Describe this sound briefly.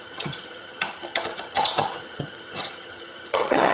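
A hand tool turning the threaded screws that compress the clutch plates of a Zündapp scooter engine.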